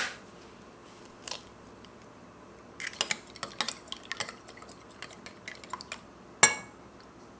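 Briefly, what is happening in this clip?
Eggs being beaten with a metal spoon in a glass bowl.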